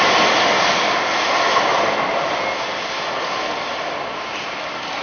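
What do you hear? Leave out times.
E7-series Shinkansen bullet train running past on the elevated track. Its rushing noise fades steadily as it moves away.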